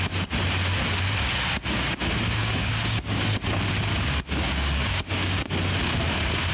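A dense, continuous barrage of aerial firework shells bursting overhead as one unbroken rumble, so loud that the recording distorts.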